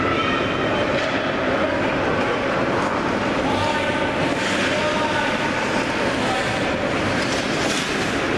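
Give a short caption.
Ice hockey game ambience in an indoor rink: a steady wash of skates and play on the ice.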